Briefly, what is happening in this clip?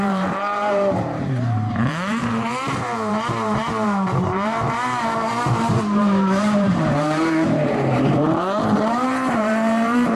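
Rally car engines revving hard as the cars pass through corners, the engine note rising and dropping with throttle and gear changes.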